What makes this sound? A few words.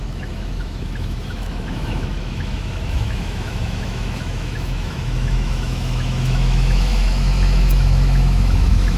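car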